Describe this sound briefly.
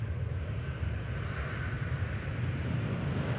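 Boeing 777-200 twin-jet taking off, its engines at takeoff power giving a steady, distant jet roar with deep rumble as it lifts off and climbs.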